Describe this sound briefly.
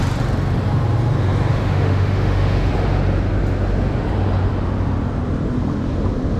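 Road traffic while riding: motor vehicle engines running with a steady drone over road and wind noise.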